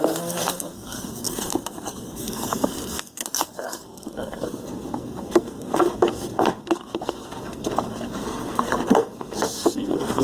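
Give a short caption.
Clear plastic shrink wrap crinkling as it is peeled off a cardboard board game box. Later come several sharp knocks and taps as the box is handled and its lid lifted off.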